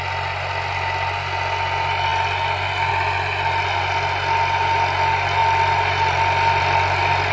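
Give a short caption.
Farm tractor engine running steadily under load while pulling a disc harrow through field stubble. It grows steadily louder as the tractor approaches.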